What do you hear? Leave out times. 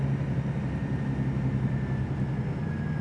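2002 MCI D4000 transit coach's Detroit Diesel Series 60 engine running under way, heard from the rear of the bus. Its steady drone swells and eases in stretches, with faint high whines rising and falling a few times.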